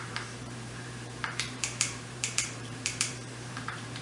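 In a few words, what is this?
remote control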